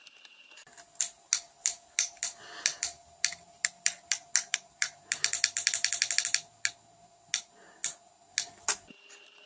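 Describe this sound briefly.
Buttons on a four-button RF keyfob remote (2262-encoder transmitter) being pressed over and over: sharp single clicks at irregular intervals.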